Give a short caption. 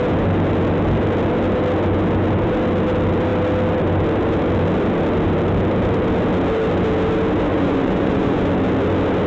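Bobcat skid steer loader's diesel engine running loud and steady, heard from inside the cab.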